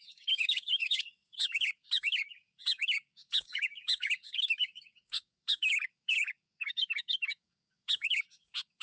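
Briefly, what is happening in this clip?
Sooty-headed bulbul (kutilang) singing persistently: loud, quick, bubbly chirping phrases one after another, with only short pauses between them.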